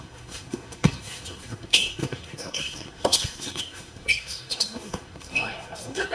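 A basketball bouncing on a hard outdoor court as a player dribbles, a few bounces about a second apart, with short high squeaks of shoes on the court.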